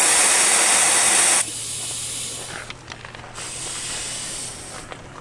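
Air hissing out of a Jeep tyre through a tyre deflator with a gauge on the valve stem, as the tyre is let down. The hiss comes in spells: loud for the first second and a half, then quieter until about three seconds in, then again for about a second.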